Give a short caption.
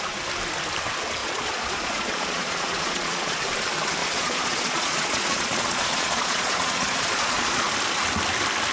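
Rushing water of a mountain stream cascading over waterfalls into rock pools.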